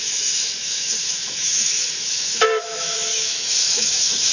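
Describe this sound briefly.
Narrow-gauge steam tank locomotive moving slowly with its cylinder drain cocks open, steam hissing steadily.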